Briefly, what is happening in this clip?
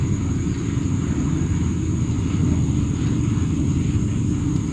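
Wind rumbling steadily on the microphone in an open field, with a faint steady high-pitched whine above it.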